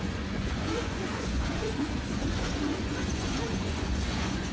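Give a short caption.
Empty coal hopper cars rolling past at a grade crossing, their wheels clacking steadily over the rail joints above a continuous low rumble.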